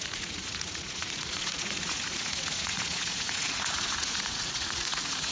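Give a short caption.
Splash pad ground jets spraying water and pattering onto wet concrete, a steady hiss that grows a little louder.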